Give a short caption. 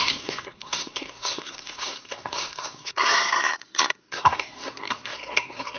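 Close-up crunchy chewing of a fried chicken burger: many crisp crackles and bites.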